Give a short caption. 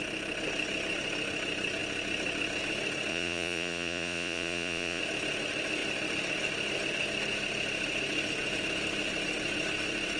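Land Rover engine running steadily at low speed as the vehicle crawls along a rutted off-road track, heard through a camera mounted on the bonnet.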